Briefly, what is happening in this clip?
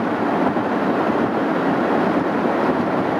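Steady road noise inside a vehicle cruising at highway speed: tyre and wind noise with no breaks.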